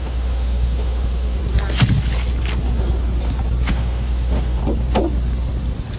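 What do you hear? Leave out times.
Crickets singing in a steady, unbroken high-pitched chorus, with a few scattered knocks and thumps.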